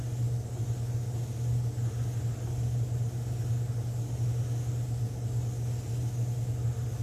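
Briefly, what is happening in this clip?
Steady low hum of a spray booth exhaust fan running, with a faint high hiss over it.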